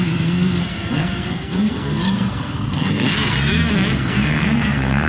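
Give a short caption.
Motocross dirt bike engines revving up and down as the riders work around the track, their pitch rising and falling with each throttle change.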